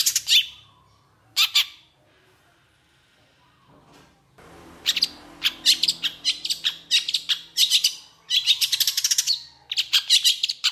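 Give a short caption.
Long-tailed shrike (pentet) singing hard and agitated.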